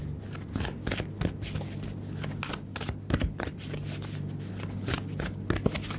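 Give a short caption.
A deck of tarot cards being shuffled by hand: a long, irregular run of quick card snaps and slaps.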